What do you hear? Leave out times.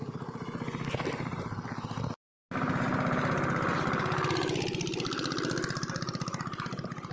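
Small motorboat engine running steadily while towing a line of wooden canoes on a river.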